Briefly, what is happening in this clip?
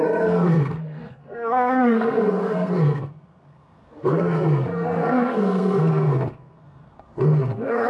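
Male lion roaring in a long bout.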